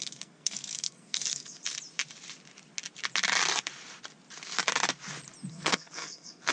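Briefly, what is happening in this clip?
Woven plastic earthbag being slit with a knife and peeled off its dried soil fill: a long irregular run of sharp snaps, crackles and crinkles of the fabric, with a few longer tearing rips.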